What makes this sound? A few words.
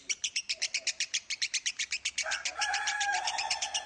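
lovebird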